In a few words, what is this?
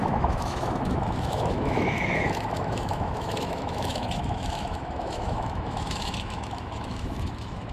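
traffic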